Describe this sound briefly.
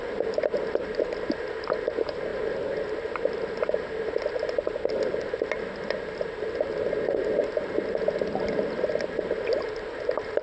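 Underwater ambience recorded with the camera submerged.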